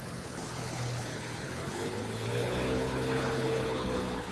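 A motor vehicle's engine passing close by on a city street, loudest about three seconds in, with its engine note rising and then easing off.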